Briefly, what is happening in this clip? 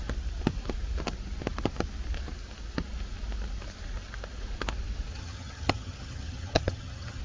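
Rain in a forest: scattered drops falling from the wet canopy and landing as irregular, separate sharp taps, over a steady low rumble.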